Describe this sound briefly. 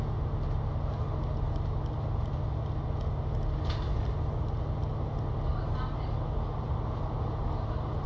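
Alexander Dennis Enviro500 MMC double-decker bus cruising steadily at highway speed, heard from the upper deck: the Cummins L9 diesel's low drone under tyre and road rumble, with a few short rattles from the body.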